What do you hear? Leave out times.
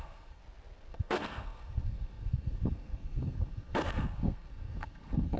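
Gunshots on an outdoor range.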